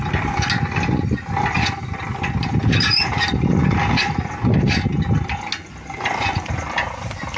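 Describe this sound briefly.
Geared borewell pump lifting winch at work, its gear teeth and ratchet pawl clicking irregularly as the rope and pump pipe are hauled up out of the borewell.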